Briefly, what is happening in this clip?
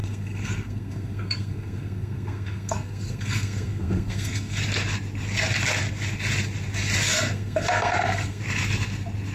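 Wooden chopsticks clicking and scraping against a bowl while noodles are eaten.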